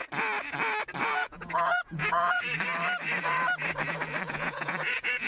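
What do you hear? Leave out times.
A large mixed flock of wild geese, snow geese and white-fronted geese (specks), calling continuously overhead: many overlapping honks and yelps with no let-up.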